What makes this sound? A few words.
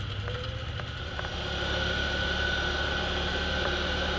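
ATV engine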